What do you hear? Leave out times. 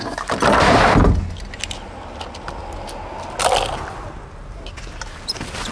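Fishing gear being handled in a pickup truck bed: a rustle.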